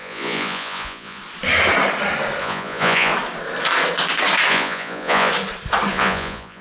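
A run of irregular scrapes and scuffs, starting about one and a half seconds in, with the loudest ones around the middle.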